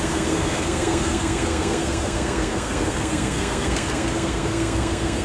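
Minibuses of a slow motorcade passing close by: steady engine and road noise with a held engine drone.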